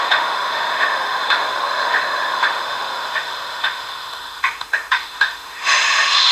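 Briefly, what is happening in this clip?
Class 20 diesel sound from a model locomotive's DCC sound decoder, playing through its small speaker: the engine runs down, a high whine gliding downward and fading while slow, regular ticks spread further apart.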